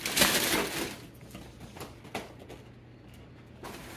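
Paper and cardboard rustling as a gift box is handled and opened, loudest in the first second, with a single click about halfway.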